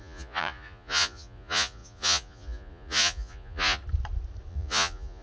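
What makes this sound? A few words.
spray bottle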